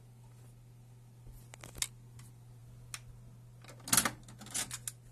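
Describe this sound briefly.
Scattered sharp clicks and plastic clacks from a cassette deck's controls and the cassette being handled.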